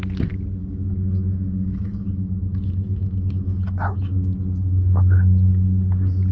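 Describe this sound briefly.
Bow-mounted electric trolling motor running with a steady hum.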